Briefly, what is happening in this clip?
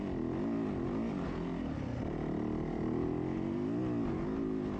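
2020 Yamaha YZ450F dirt bike's single-cylinder four-stroke engine running hard while ridden, its note rising and falling again and again as the throttle is worked.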